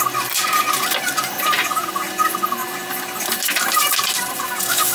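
Sheet of cardstock being handled and folded on a cutting mat: several sharp taps and paper rustles among small chirping squeaks.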